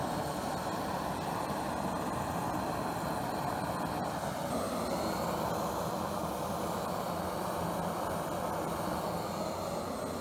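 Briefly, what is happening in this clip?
Homemade air-atomized diesel burner, driven by a small air compressor, firing with a loud, steady rushing noise. Its pitch shifts a few times.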